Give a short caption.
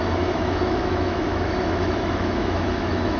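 Bucket crane's machinery running during ship unloading.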